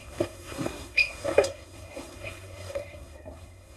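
Metal clinking and knocking as a homemade Allen key, welded from two bolts, is worked in the fitting of a metal shower head. The knocks come irregularly, and a couple of them about a second in leave the metal ringing briefly.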